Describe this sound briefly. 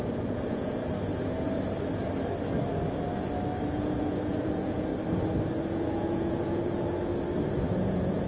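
Shinkansen train running, heard from inside a passenger car: a steady rumble of wheels on rail.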